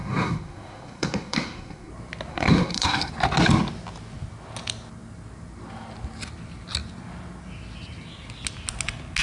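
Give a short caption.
Unboxing handling noise.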